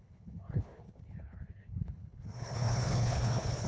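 Low wind rumble on the microphone. About two and a half seconds in, the steady high whine and rush of an LC-130 Hercules's four turboprop engines running starts suddenly.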